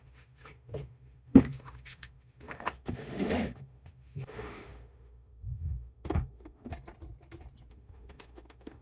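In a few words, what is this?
pouring liquid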